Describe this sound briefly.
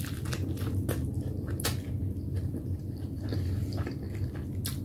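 Close-miked eating: chewing and biting into lettuce-wrapped momo dumplings, with irregular crisp crunches of the fresh lettuce leaf throughout. A steady low hum runs underneath.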